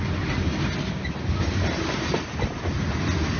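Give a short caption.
A freight train of open-top coal cars rolling past close by. Steel wheels run on the rails with a steady rumble and a regular, rhythmic clickety-clack as the wheelsets cross the rail joints.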